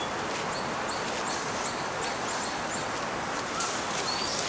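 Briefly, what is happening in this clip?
Outdoor park ambience: a steady background hiss with birds chirping.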